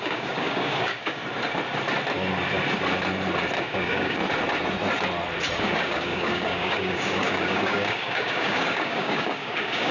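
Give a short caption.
Passenger train passing close at speed.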